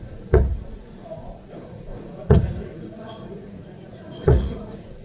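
Three darts hitting a Winmau Blade 4 bristle dartboard, one sharp thud about every two seconds: a full three-dart visit.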